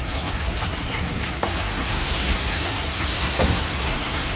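Hot oil in an electric deep fryer bubbling and sizzling hard around a basket of floured small fish and shrimp just lowered in: the first minutes of deep-frying. A steady hiss with scattered crackles, more of them in the first couple of seconds.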